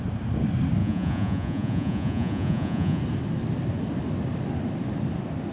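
Large sea waves breaking and washing up a sandy beach: a steady rush of surf, with wind rumbling on the microphone.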